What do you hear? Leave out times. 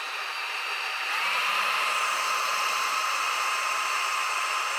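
Cordless drill running, slowly boring a small hole into a model part held in a vise. The motor whine is steady.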